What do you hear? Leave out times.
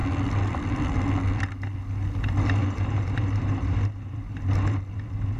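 Wind rushing and buffeting over the microphone of a camera riding on a racing bicycle, with a steady low rumble from tyres and road. It dips briefly a few times.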